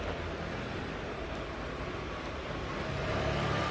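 Steady city street traffic noise: a continuous hiss and low rumble that swells slightly near the end, as if a vehicle is approaching.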